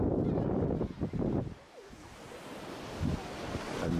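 Wind buffeting the microphone in loud gusts, dying away about halfway through, leaving the steady hiss of surf breaking on a sandy beach that slowly grows louder.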